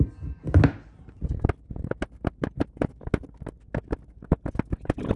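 A knife chopping a bar of dark chocolate into shavings on a cutting board: quick, regular crisp strokes, about five a second, after a heavier knock just under a second in.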